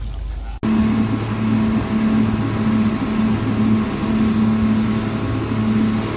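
Twin 250 outboard motors running a sport-fishing boat at speed, a steady engine hum with a regular pulsing over the rush of water and wind. A quieter low rumble before it breaks off abruptly about half a second in.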